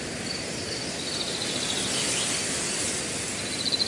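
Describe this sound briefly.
Outdoor prairie ambience: a steady rushing noise with insects chirring in a high, pulsing tone.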